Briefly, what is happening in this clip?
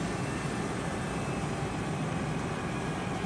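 Heavy loaded logging trucks running past with diesel engines working and tyres rumbling, and faint high whines that fall slowly in pitch, typical of brakes squealing.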